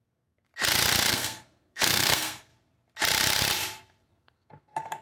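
Ratchet wrench snugging down the clamp bolt on a truck drop-axle tie rod tube: three runs of ratchet clicking, each under a second, then a few light clicks near the end as the clamp comes tight.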